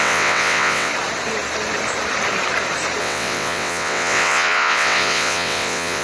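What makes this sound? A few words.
ocean waves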